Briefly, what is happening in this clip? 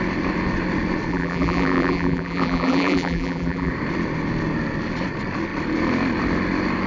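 Off-road racing engine heard onboard, running hard and rising and falling in pitch over and over as the throttle opens and closes and it shifts gears, with rough wind and track noise over it.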